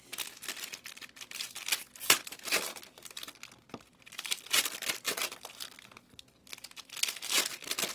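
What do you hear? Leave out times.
Foil trading-card packs from Panini Prizm hobby boxes crinkling as they are handled and stacked, with tearing of packaging, in irregular short bursts.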